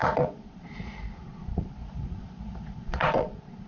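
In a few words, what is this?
control knob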